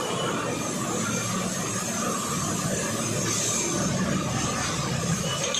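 Steady low hum with hiss, like machinery running in the background, and a light click about five and a half seconds in.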